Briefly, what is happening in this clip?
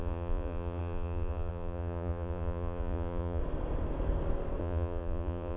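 Riding a 2015 Honda PCX150 scooter at road speed: heavy wind rumble on the microphone, with the steady drone of the scooter's single-cylinder engine and belt drive underneath.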